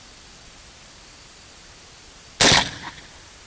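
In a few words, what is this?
rifle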